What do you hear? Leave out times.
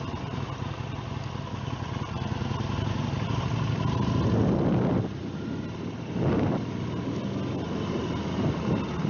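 Harley-Davidson XL1200T Sportster SuperLow's 1200 cc V-twin engine running steadily while the bike is ridden along the road.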